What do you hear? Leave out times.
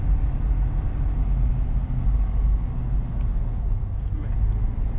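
Inside the cab of a 2023 Ford Super Duty pickup on the move: a steady low rumble of engine and tyre noise.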